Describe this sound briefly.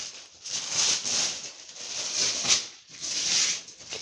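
Paper and gift wrapping rustling and crinkling in irregular bursts as a present is unpacked by hand.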